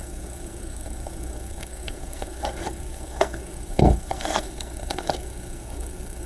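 Handling sounds of a spool of wired ribbon and a pair of scissors on a cutting mat: scattered light clicks and a brief rustle of ribbon, with one dull thump a little over three and a half seconds in.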